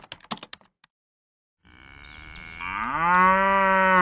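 A quick run of keyboard typing clicks in the first second, then after a short pause a cow's single long moo that rises in pitch and then holds steady.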